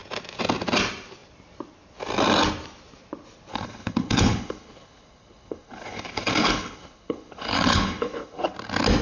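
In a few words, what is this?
carving chisel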